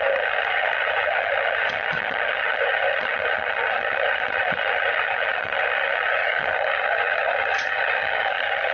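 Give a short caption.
Yaesu FT-857D HF transceiver receiving on 40-metre LSB through its speaker.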